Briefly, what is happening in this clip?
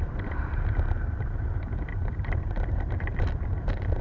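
Wind buffeting the microphone of a bicycle-mounted action camera on a climb: a steady low rumble, broken by frequent small rattles and knocks from the rough, patched road surface.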